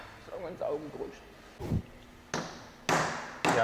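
Metal hammer blows on a car's drive shaft as it is being fitted: a dull thud, then three sharp strikes about half a second apart in the second half. A voice murmurs briefly near the start.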